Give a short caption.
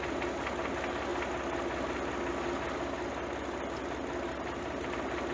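An old tractor's engine idling steadily.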